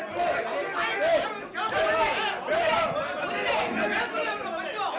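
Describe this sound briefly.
Several men shouting and arguing over one another in a heated quarrel, a dense, continuous tangle of raised voices with no single speaker standing out.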